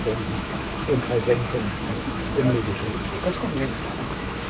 Berlin, Gardens of the World, Japanese Garden - stones
tourguide explains why the stones in a Japanese garden are placed in a particular way and what certain grooves on the stones represent.